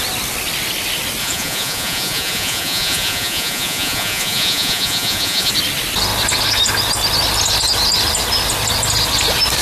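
A flock of birds calling: a faint, busy chatter of many short high calls that grows denser after about six seconds, with a few louder honking calls near the end.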